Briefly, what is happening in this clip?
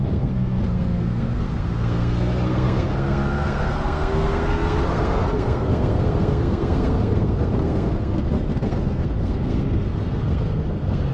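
Stock Ducati sport bike's engine heard onboard at track speed under a heavy rush of wind. The engine note climbs and drops back several times as the bike accelerates, shifts and slows through the corners.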